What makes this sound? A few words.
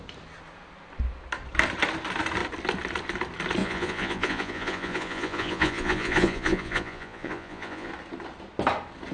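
scraping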